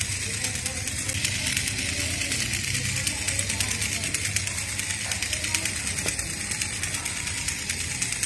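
Infrared remote-control toy stag beetle walking, its small motor and plastic leg gearing running with a fast, steady clicking whir.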